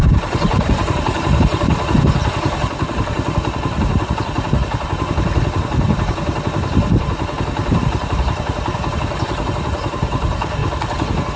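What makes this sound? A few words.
wind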